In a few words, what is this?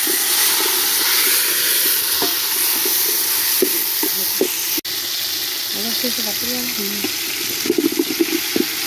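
frying food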